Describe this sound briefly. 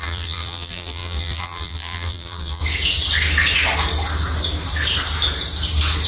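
Water from a hand-held shower head running over a Rottweiler puppy's head and splashing down onto plastic floor grating, over a steady low hum.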